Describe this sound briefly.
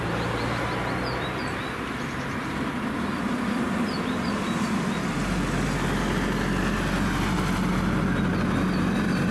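ROPA self-propelled harvester's diesel engine running steadily as the machine works its way across the field.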